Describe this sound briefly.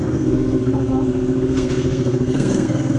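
Small ATV (quad) engine running steadily at low revs as the quad is ridden slowly.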